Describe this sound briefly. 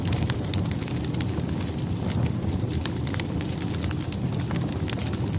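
Charcoal fire burning in a homemade metal furnace: a steady low rush of flame with sharp crackles and pops scattered throughout.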